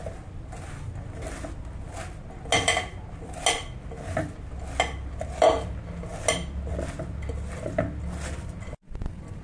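Hands tossing and squeezing chopped cabbage with spices in a glass mixing bowl: a soft rustle of the shreds, broken by sharp clinks against the glass about once a second in the middle of the stretch.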